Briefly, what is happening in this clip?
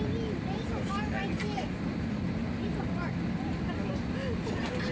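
Steady, loud drone inside a parked Airbus A321 cabin: a low hum holding a few steady tones, with faint passenger chatter underneath.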